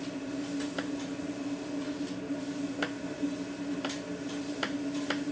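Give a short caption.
A knife knocking on a cutting board, about a dozen sharp, irregularly spaced strokes as ginger is cut.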